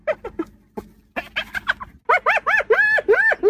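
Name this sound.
hyena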